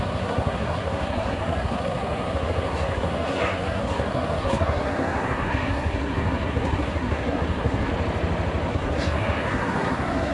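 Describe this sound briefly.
Heavy truck diesel engine running steadily on the hill, with traffic going by.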